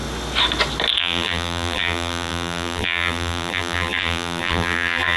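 A bottle cap being tossed and batted about, landing and skittering in a string of short clicks and rattles. The loudest clatter comes about half a second in.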